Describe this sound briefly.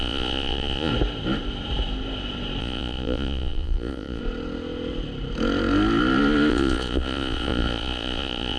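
Dirt bike engine, heard from on board, revving up and down continuously as the bike accelerates out of corners, shifts and backs off, with rattling from the bike over the rough track.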